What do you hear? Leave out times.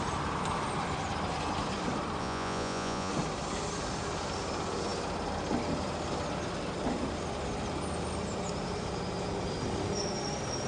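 Heritage train running slowly past beneath, with a steady low running noise.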